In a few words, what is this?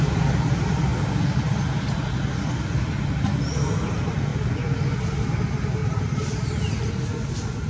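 traffic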